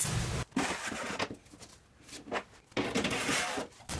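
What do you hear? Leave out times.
Foam packing inserts being handled and pulled out of a laser cutter's enclosure: irregular rubbing and scraping with scattered knocks and clicks.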